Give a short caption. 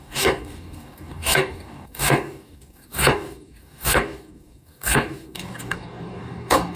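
Kitchen knife cutting a napa cabbage on a wooden cutting board.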